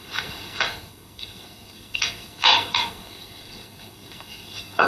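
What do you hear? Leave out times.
Wooden replica guns being handled: a series of sharp wooden clacks and clicks, irregularly spaced, as the spring-loaded action of a wooden Tokarev SVT-40 replica is worked and a wooden drum magazine is fitted to a wooden PPSh-41 replica.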